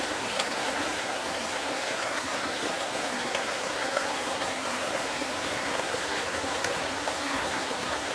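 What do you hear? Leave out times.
Shallow rocky stream flowing and trickling steadily, with scattered small clicks and knocks.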